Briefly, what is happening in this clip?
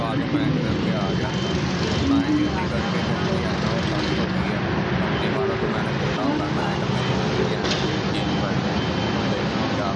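A man talking to the camera over a loud, steady background rumble and hum.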